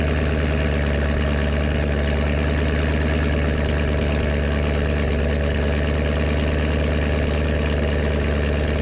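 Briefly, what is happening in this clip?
2016 Chevrolet Camaro SS's 6.2-litre LT1 V8 idling steadily through its stock exhaust, heard at the tailpipes.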